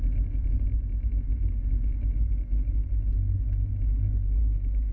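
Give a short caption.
Cockpit noise of a Hawker 700 business jet on its takeoff roll and lift-off: a heavy, steady rumble from its Garrett TFE731 turbofans at takeoff thrust and from the runway.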